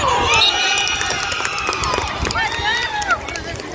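Several voices shouting and calling out during a kho kho chase, with one long, high, drawn-out shout running from about half a second in to about two and a half seconds.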